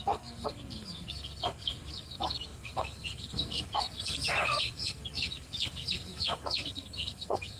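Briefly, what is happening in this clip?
A brood of young chicks peeping constantly in a dense stream of high, rapid cheeps, with a mother hen's short low clucks now and then.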